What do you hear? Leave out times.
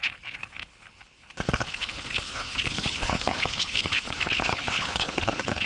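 Dense, loud crackling and rustling of dry grass and brush, mixed with handling noise as the camera is picked up and moved.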